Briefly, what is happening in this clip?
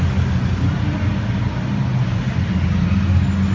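Steady low rumble of road traffic on a multi-lane road, with cars, motorcycles and a van passing.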